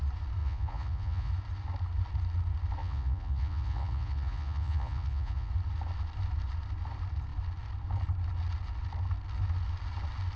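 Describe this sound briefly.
Inside a car driving in heavy rain: a steady, loud low rumble of road and engine noise, with rain and wipers on the windshield and a faint tick repeating at even intervals.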